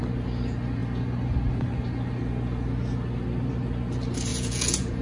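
Steady low mechanical hum in a small room, with a few quick crinkles of the plastic packet of fishing swivels being handled near the end.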